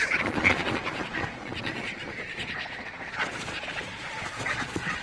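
Vultures squabbling over a kill: a jumble of harsh, scratchy calls, loudest in the first second.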